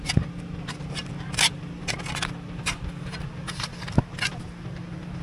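A small plastic hand shovel scraping and digging into wet soil and gravel, giving irregular scrapes and knocks, over a steady low hum.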